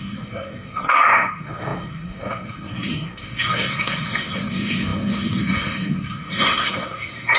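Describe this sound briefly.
Tap water running and splashing in a kitchen sink in spells during hand dishwashing, with several sharp clinks of dishes knocking together.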